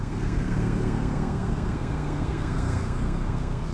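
Motor scooter riding along a street with traffic: a steady engine hum under road and traffic noise.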